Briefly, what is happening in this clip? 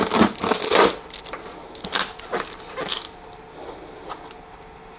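Packing tape on a cardboard parcel being slit with a small keychain blade and the taped flaps pulled apart: several short bursts of tearing tape and rustling cardboard.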